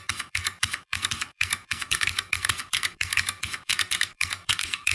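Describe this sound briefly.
Computer keyboard being typed on, a fast run of key clicks broken by brief pauses between bursts of typing.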